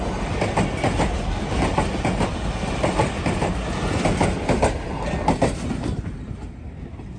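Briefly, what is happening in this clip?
Jaffar Express passenger train, a diesel locomotive hauling coaches, passing close at speed.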